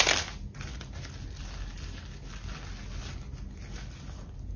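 A plastic bag full of shredded paper crinkling and rustling as hands dig an egg out of it, with a louder crackle just after the start.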